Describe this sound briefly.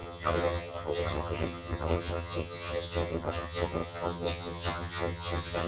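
A litre of milk pouring in a steady splashing stream into the egg-and-sugar mixture for blini batter.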